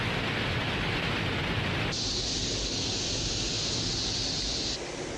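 Steady rushing of water pouring over a small spillway waterfall, a constant hiss with no pitch, which shifts abruptly in tone twice, about one and a half seconds in and about four and a half seconds in.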